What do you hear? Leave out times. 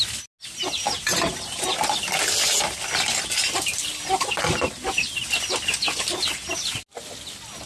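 Chickens calling.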